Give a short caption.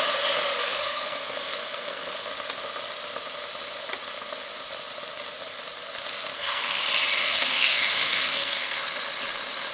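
Chicken breasts frying in rapeseed oil in a stainless steel frying pan: a steady sizzle.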